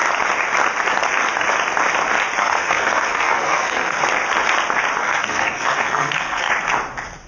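Audience applauding, dense clapping that dies away about six and a half seconds in.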